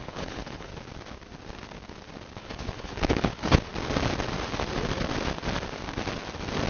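Crackling and rustling from a soft-sided fabric pet carrier being handled as a child reaches inside it, with a few louder sharp crackles about three seconds in.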